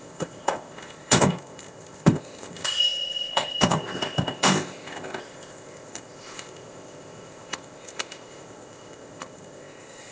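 Glass measuring cup being lifted out of a microwave with an oven mitt and set down: a series of knocks and clunks and the microwave door shutting. About three seconds in, a steady high tone sounds for nearly two seconds and ends with a knock.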